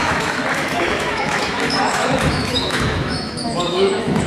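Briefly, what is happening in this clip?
Basketball bouncing on a gym's hardwood court during play, with players and spectators shouting, all echoing in the hall.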